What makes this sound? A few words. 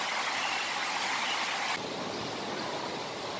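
rain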